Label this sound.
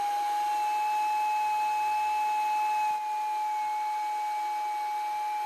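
air duster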